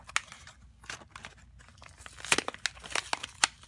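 A pacifier's plastic blister pack and cardboard backing card being torn and peeled open by hand: irregular crinkling with sharp snaps of plastic. The loudest snaps come a little past halfway and again near the end.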